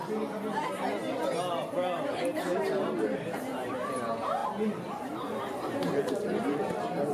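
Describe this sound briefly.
Many people chatting at once, overlapping voices with no single speaker standing out.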